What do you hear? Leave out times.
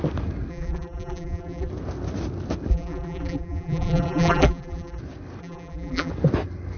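Steady wind rumble on the microphone and moving water around a wading angler working a spinning rod and reel.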